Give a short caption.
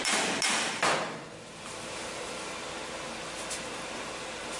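Body hammer striking the edge of a sheet-metal wheel-arch panel.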